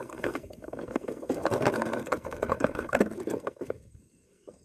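Gritty crunching and scraping of stones and dirt, with many small clicks, for about four seconds, then stopping.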